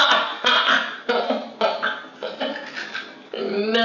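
People laughing in short, choppy bursts while tasting a snack. Near the end a drawn-out vocal sound starts and slides down in pitch.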